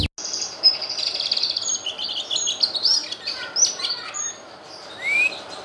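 Cucak kinoy leafbird singing a varied run of high chirps and rapid trills, with a quick rising whistle near the end.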